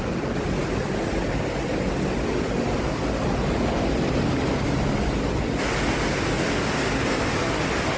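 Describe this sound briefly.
Steady background hiss and hum with faint, indistinct voices.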